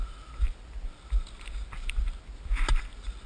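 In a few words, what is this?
tennis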